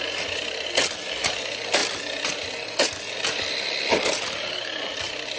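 Motorized booster of a Hot Wheels Scorpion Sting Raceway toy track running with a steady whir, and die-cast toy cars clacking through it and around the plastic track about once a second.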